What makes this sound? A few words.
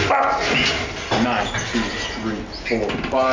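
grunting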